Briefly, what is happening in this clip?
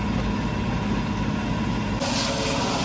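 A vehicle engine idling steadily.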